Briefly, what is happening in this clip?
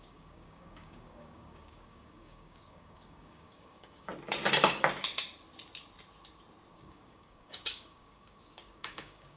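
Small plastic clicks and rattles from the removed motor and gear unit of a Philips AquaTouch shaver being handled and worked in the fingers.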